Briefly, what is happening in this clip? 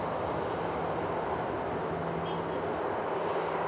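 Boeing 737-800's CFM56-7B turbofan engines running steadily as the jet taxis: a constant low hum under a broad jet rush that swells and eases slowly as the aircraft moves past.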